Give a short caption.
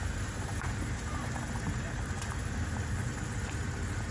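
Soup boiling in a clay pot, a steady low bubbling, with a handful of sharp clinks of the ceramic lid and a ceramic spoon against the pot.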